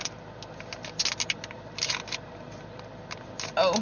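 A makeup brush set's case being handled and opened: a few short clicks and rustles, spaced about a second apart.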